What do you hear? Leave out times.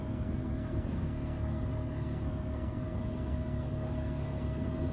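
Tractor diesel engine running steadily under load while pulling a wide row-crop planter through the field, with a low rumble and a steady high whine held throughout.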